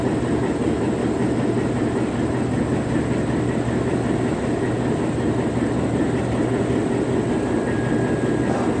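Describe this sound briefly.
Freight train creeping to a halt, with a steady rumble and low hum that carries on unchanged after the cars stop moving.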